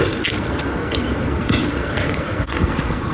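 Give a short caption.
A basketball bouncing a few times on an outdoor hard court, with sharp single bounces.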